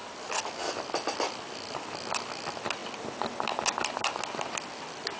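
A thin rod stirring and tapping in a small cup, mixing titanium dioxide powder with sesame oil into a homemade heat-transfer paste: a string of light clicks and scrapes, busiest about three and a half seconds in.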